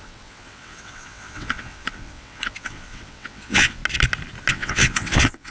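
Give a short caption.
A hooked salmon being played on a spinning reel: soft reel winding and rain-jacket rustle against the camera, with the fish splashing at the surface.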